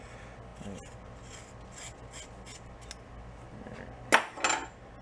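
Scissors cutting through woven exhaust heat wrap: a run of faint, short rasping snips through the cloth, then two much louder rasping scrapes close together near the end.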